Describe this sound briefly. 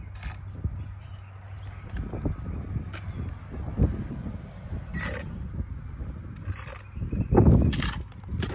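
A 9-inch steel brick trowel dipping into mortar and clicking and scraping against bricks as bricks are laid one after another by the pick-and-dip method.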